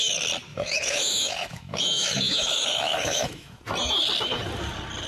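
Wild animals fighting: loud, harsh animal cries in four bursts, the third the longest, dying down near the end.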